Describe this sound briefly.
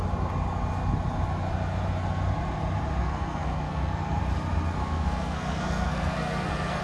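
A motor running steadily at a constant speed, a low continuous hum.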